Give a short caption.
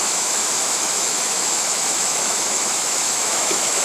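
Waterfall's water rushing steadily, an even, unbroken hiss with no pauses or changes.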